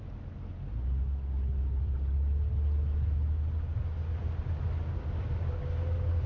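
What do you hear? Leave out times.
Pontoon boat's engine running under way, a steady low rumble mixed with wind and water noise on the bow camera.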